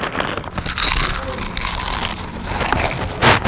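Loud crunching of kettle-cooked potato chips being chewed with the mouth open, a dense crackle throughout with two loudest crunches, about a second in and near the end.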